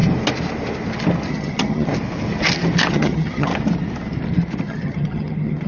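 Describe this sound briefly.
Pickup truck driving, heard from inside the cab: a steady low engine and road hum with frequent knocks and rattles.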